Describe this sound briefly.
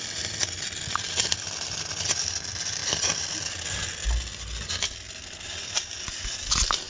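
A handheld steam cleaner jets steam onto a refrigerator's iced-up evaporator coil to melt the frost off.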